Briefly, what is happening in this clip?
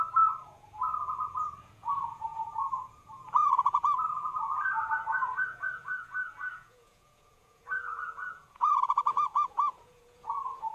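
Zebra dove (perkutut) cooing.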